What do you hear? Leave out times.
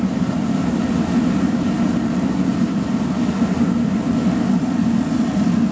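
A blower-fed waste-oil burner firing into a steel-drum furnace: the flame and the air blower make a loud, steady roar.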